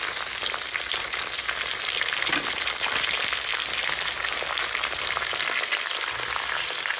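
Pork pieces and freshly added leafy greens (saag) sizzling in hot fat in a pot, with a steady hiss and fine crackling.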